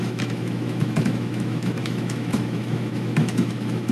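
Typing on a computer keyboard: irregular key clicks, with a couple of louder strokes about three and a half seconds in, over a steady low hum.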